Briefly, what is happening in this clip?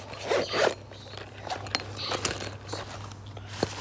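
Zipper on a child's fabric Spider-Man bag being worked open in several short pulls, with rustling and handling of the bag.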